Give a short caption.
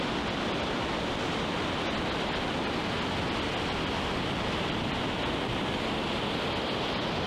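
Ocean surf washing onto a sand and cobble beach: a steady, even rushing.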